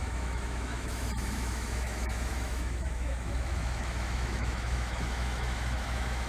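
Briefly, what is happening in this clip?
Grove mobile crane's engine running steadily with a low rumble while it hoists a load.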